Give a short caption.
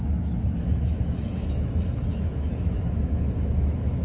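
Car cabin noise while driving on snow-covered roads: a steady low rumble of engine and tyres.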